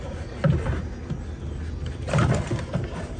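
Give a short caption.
Plastic coolant expansion tank being handled and worked loose in a Sprinter van's engine bay.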